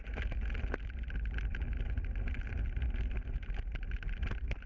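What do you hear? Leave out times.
Wind buffeting a GoPro's microphone on a moving mountain bike, a loud steady rumble, with the tyres rolling over a dirt trail and frequent small clicks and rattles from the bike over bumps.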